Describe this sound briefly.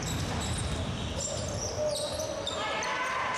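A basketball being dribbled and bounced on a wooden gym floor during play, with players' shouts and chatter echoing around a large sports hall.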